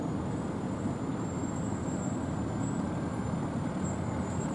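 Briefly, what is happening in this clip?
Diesel engine of a fire engine running steadily as the truck rolls slowly past close by.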